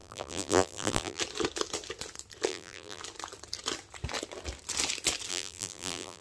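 Crinkling and crackling of a thin clear plastic sleeve being handled and pulled off a rolled diamond painting canvas. The crackles come in quick irregular bursts and get denser and louder about four and a half seconds in.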